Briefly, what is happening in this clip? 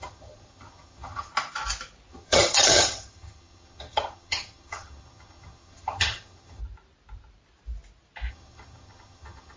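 Flathead screwdriver working out the faceplate screws of a plug socket: scattered small metallic clicks and scrapes of the blade in the screw heads.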